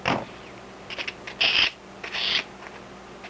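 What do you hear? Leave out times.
Hand sanding of German silver (nickel silver) pendant pieces with 320-grit sandpaper.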